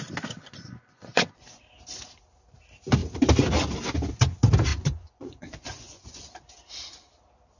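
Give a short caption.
Handling noises from getting at a car's spare tire: scattered metal clinks and knocks.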